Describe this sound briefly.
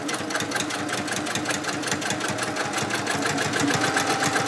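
Electric sewing machine stitching down a quilt's binding.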